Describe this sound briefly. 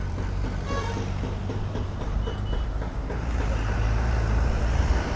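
A motor vehicle's engine running steadily with a low hum.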